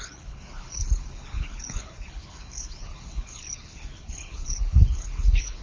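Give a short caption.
Open wetland ambience.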